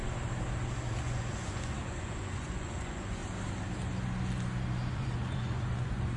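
Heavy construction equipment grading a building lot, its engine running with a steady low drone.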